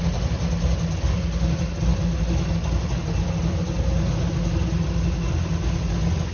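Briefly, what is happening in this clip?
The 1967 Chevrolet Camaro's freshly rebuilt 350 cubic-inch V8, fitted with headers, idling steadily.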